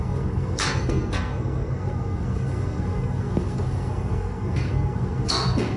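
A fairway wood (a Royal Collection BBD306V 5-wood) strikes a golf ball off the mat about five seconds in: a sharp metallic crack with a brief ringing. Other sharp cracks come about half a second in and again just after the strike, over a steady low rumble.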